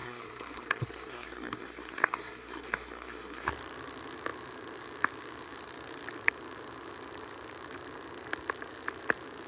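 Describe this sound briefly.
Rain on a wet phone microphone: a steady hiss with many irregular sharp pops and crackles.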